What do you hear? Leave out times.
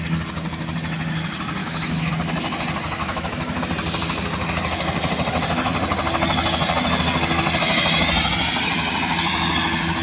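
Light helicopter running on the ground at idle after landing: a steady low hum from the rotor and engine.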